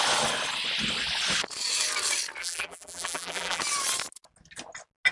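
Electric arc welding on a steel bracket, a steady crackling hiss with a couple of brief breaks, which stops about four seconds in. A few sharp light clicks follow near the end.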